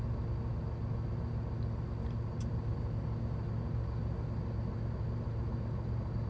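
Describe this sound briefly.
Steady low hum of a Hino Profia truck's diesel engine idling, heard from inside the cab.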